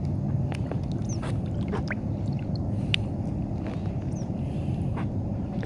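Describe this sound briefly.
Water lapping and dripping around an inflatable kayak drifting in shallow lake water: a steady low rumble with many small sharp splashes and drips.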